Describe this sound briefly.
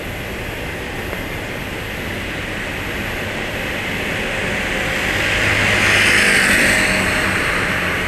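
A car driving past on the street.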